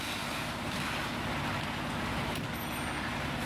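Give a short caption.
Fire apparatus diesel engines running steadily.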